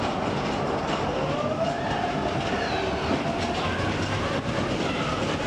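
Steel roller coaster train running fast along its track, a steady loud rumble and clatter of wheels on rail, with squeals that rise and fall over it as the train banks and drops.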